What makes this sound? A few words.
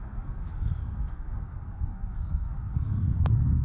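wind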